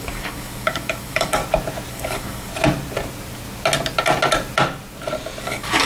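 Small screwdriver turning out the screws of a motherboard's M.2 SSD heat spreader: scattered light metallic clicks and scrapes, most of them bunched a little past the middle.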